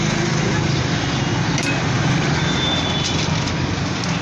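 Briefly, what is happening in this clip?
Street traffic noise.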